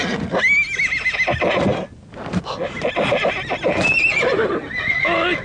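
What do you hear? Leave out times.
Horses neighing: after a quiet start with a few faint clicks, loud quavering whinnies come in two spells.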